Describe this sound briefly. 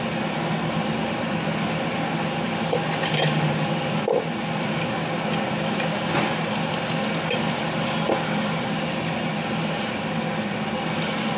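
Steel driveshaft parts clinking and knocking a few times as they are handled and fitted together on a workbench, over a steady low hum.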